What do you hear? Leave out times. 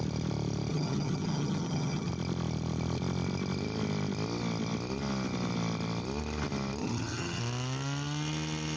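Mitsubishi TL20 two-stroke brush cutter engine, Ryobi-badged, idling steadily.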